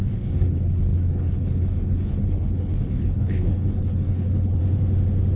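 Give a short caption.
Scania S520's V8 diesel engine running with a steady low drone, heard from inside the cab.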